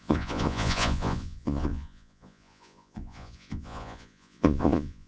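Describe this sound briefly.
Chickens clucking and moving around the coop, with several dull thumps.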